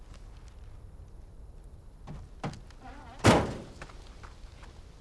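A vehicle door slammed shut once, a loud thunk about three and a half seconds in, after a couple of lighter knocks, over a faint steady low rumble.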